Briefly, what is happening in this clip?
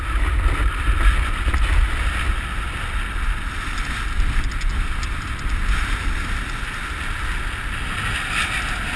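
A snowboard sliding and carving over snow, with wind buffeting the camera microphone as a low rumble.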